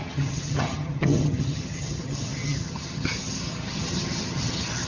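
A hand rubbing across the surface of an interactive display board as it wipes it clean, a soft steady rubbing hiss. There is a sharp tap about a second in and a fainter one near the middle.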